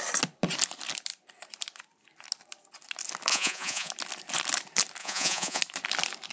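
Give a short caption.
Plastic wrapping on a pack of 100 card sleeves crinkling and tearing as it is handled and opened.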